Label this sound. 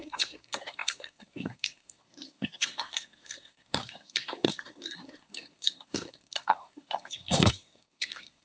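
chewing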